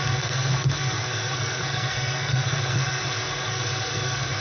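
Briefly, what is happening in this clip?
Steady faint hiss with a few small clicks of tangled jewelry chain and beads being handled.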